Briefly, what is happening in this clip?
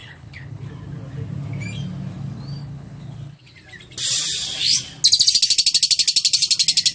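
Fischer's lovebird chattering in its long rapid trill (ngekek).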